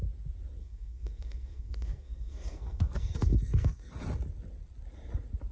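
Low dull thumps and rustling of a hand-held camera being moved, with a few sharp clicks and crackles, loudest about three seconds in.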